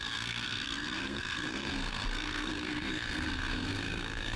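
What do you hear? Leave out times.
Yamaha Raptor 250 quad's single-cylinder four-stroke engine run hard in a race, its pitch climbing through the gears and breaking off at each shift, over a heavy rumble of wind on the microphone.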